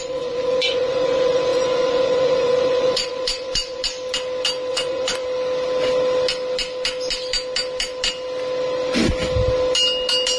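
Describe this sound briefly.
Hammer strikes on steel, typical of a chipping hammer knocking slag off a stick weld on square tube. A steady electrical hum runs throughout.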